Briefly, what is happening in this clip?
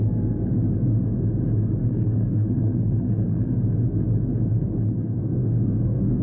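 Boeing 737-500 cabin noise in descent, heard from a window seat over the wing: a steady roar of airflow and the CFM56-3 engines, with a deep rumble.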